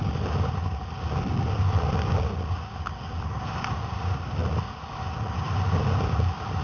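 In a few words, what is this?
wind and waves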